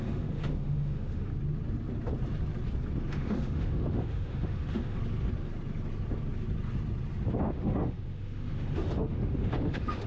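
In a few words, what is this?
fishing boat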